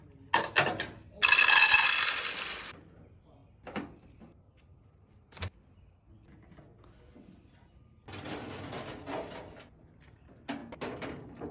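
Steel filing-cabinet drawers sliding on their metal runners and knocking shut, with scattered metal clunks. The loudest is a harsh metal scrape lasting about a second and a half, about one and a half seconds in.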